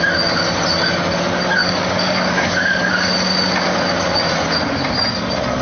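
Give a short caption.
Caterpillar D6 crawler bulldozer working rock: the diesel engine is under load, its pitch rising and falling, while the steel tracks squeal and clank.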